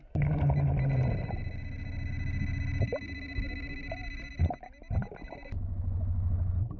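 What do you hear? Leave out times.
A diver breathing underwater through a regulator fed by a surface-supplied hookah hose: several breaths, the inhalations drawing a steady whining squeal and the exhalations letting out rumbling bubbles with a falling pitch.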